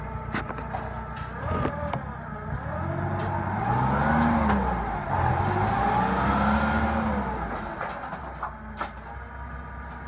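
Nissan forklift engine running as the truck drives off, its pitch rising and falling twice as the driver accelerates and eases off, with a few sharp clicks along the way.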